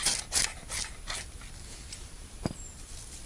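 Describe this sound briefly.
Ferrocerium fire steel struck repeatedly with a scraper to throw sparks onto tinder.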